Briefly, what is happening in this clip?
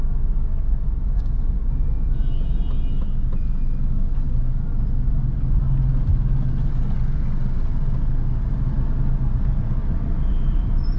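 Steady low rumble of a car driving through city traffic, heard from inside the car, with several short horn toots from the surrounding traffic.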